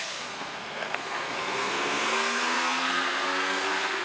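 A motor vehicle's engine accelerating nearby, its note rising gradually from about a second in, over a steady rush of street noise.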